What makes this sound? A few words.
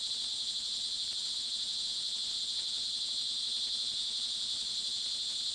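crickets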